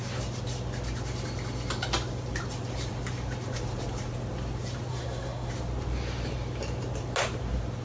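Hands rubbing together as they work in hand sanitiser, faint over a steady low room hum. A single sharp knock about seven and a half seconds in.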